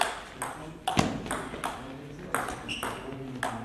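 Table tennis rally: the plastic ball clicking off the rackets and bouncing on the table, a few sharp ticks each second in an uneven back-and-forth.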